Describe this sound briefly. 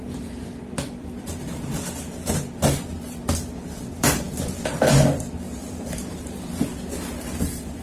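Box cutter slitting packing tape and plastic on a cardboard box: scattered clicks, taps and scraping.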